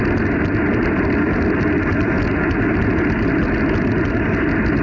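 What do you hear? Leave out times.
Steady, loud wind noise buffeting the camera's microphone while cycling at speed, a constant rumbling rush with no breaks.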